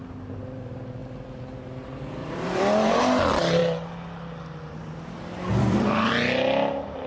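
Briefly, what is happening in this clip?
High-performance car engines accelerating hard on several runs from a standing start, the pitch climbing through each gear and dropping back at every upshift.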